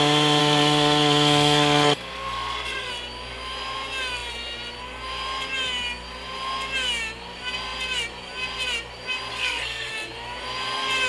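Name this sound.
chainsaw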